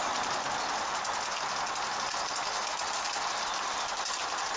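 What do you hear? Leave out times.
Two small toy steam engines with oscillating cylinders running: a steady hiss with rapid, even ticking of their exhaust, and a few sharper clicks.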